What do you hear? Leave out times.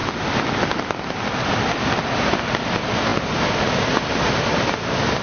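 A stream in full flood: muddy water rushing and pouring over a small weir in a steady, loud rush, with rain falling.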